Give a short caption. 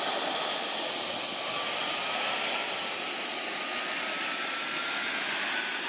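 Small gas-turbine engines of radio-controlled Tornado model jets running on the ground: a steady rush with a thin high whine.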